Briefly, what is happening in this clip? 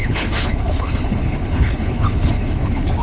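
Miniature schnauzers whining in short, high-pitched whimpers over the steady low rumble of a car driving.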